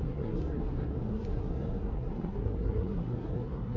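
Cabin noise of a RAM 2500 AEV Prospector XL at highway speed, about 70 mph: steady road and wind noise with a constant hum, the tyre noise of its 40-inch Toyo Open Country mud-terrain tyres, which are noticeably loud. A sound meter reads about 65 to 70 dB in the cab.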